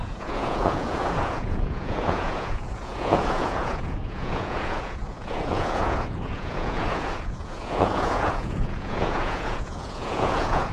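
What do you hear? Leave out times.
Ski edges carving into icy, hard-packed snow.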